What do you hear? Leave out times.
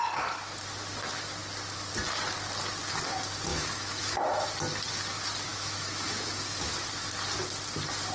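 Carrot and green bean strips sizzling in oil in a hot wok with chicken and onion, stirred with a slotted spatula.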